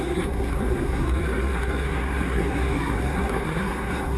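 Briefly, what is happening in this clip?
XY 1100R 4x4 buggy's engine running hard, its pitch rising and falling again and again as the driver accelerates and backs off. Heard from on board over a heavy low rumble.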